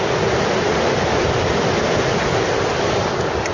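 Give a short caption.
Whitewater rushing steadily down a concrete slalom canoe channel, a constant churning of rapids.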